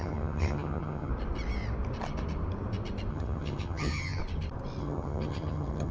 Gull at baltijaam
usual tounbirds at Tallinn are the seagulls
20 April, ~13:00